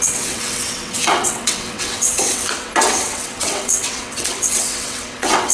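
Wooden spatula stirring cumin and fennel seeds as they dry-roast in a stainless steel pan. The seeds rattle and the spatula scrapes the pan in a sweep every second or two.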